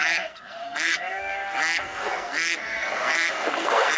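Waterfowl calling repeatedly: short calls about every three-quarters of a second, with longer pitched calls between them.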